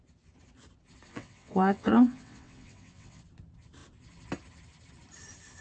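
Colored pencil scratching softly on paper as small boxes on a printed chart are colored in, with one light click late on.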